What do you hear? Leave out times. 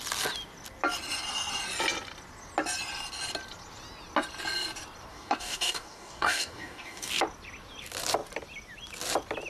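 Half-moon knife chopping green onions and leafy greens on a wooden cutting board.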